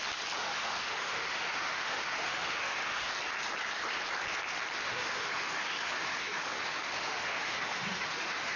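Audience applauding: many people clapping in a dense, steady patter that starts abruptly and begins to thin out near the end. It is applause greeting the announcement of a winner.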